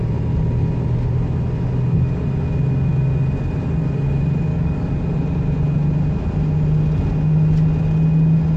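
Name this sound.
jet engine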